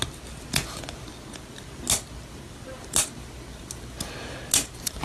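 Four sharp metallic clicks about a second apart, with fainter ticks near the end, as fingernails catch and slip on the closed spatula of a Steel Warrior doctor's pocketknife. The spatula has no nail nick and will not come open.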